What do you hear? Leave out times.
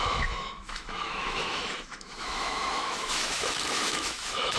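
Plastic bags and packaged food rustling and crinkling as produce is rummaged through and lifted out of a dumpster.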